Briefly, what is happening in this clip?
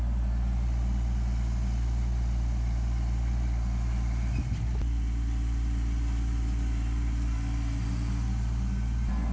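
Kubota LX2610 compact tractor's diesel engine running steadily close by, a constant low drone.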